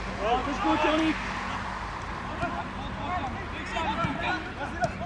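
Voices calling out across a football pitch during play: short shouted calls about half a second in and again later, over a steady background hum. A short knock comes near the end.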